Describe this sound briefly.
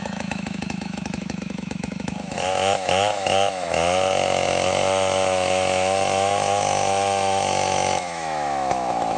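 Stihl chainsaw cutting a log.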